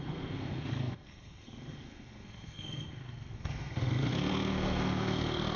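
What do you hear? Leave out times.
Street noise.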